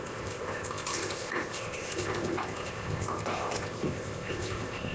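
Steel ladle stirring a thick, simmering chutney in a steel pot: the liquid sloshes and the ladle clinks lightly against the pot, once more sharply about one and a half seconds in.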